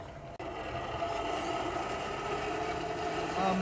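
A hand-cranked centrifugal forge blower whirring steadily as its gearbox and fan are turned, forcing air through the coke fire to make it burn hotter. It starts about half a second in, just after a single click.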